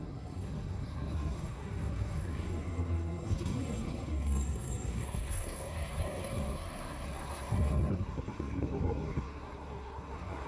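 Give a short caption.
City transit bus pulling up to a stop.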